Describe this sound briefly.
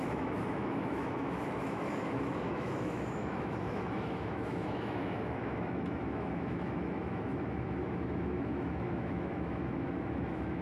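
Inside a moving MTR M-Train (Metro-Cammell electric multiple unit) carriage: steady running rumble of wheels on rail and the train's motors.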